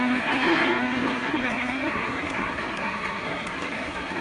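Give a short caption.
Lionel O-scale Visionline Big Boy model locomotive and passenger cars running steadily on the layout track.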